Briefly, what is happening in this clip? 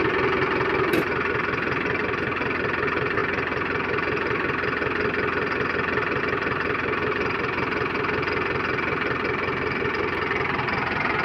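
Mahindra Arjun 555 DI tractor's four-cylinder diesel engine running steadily, heard close up beside its fuel injection pump.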